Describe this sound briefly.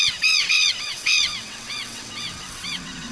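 Southern lapwings (quero-quero) calling.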